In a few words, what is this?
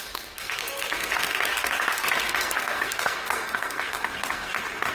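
audience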